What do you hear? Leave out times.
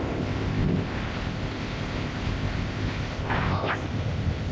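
Wind buffeting the camera microphones in wingsuit flight: a loud, steady, low rush of air.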